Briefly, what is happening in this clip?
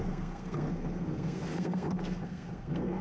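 Wind buffeting the microphone on the deck of a small sailboat under way, over the rush of water along the hull, with a few knocks from the boat.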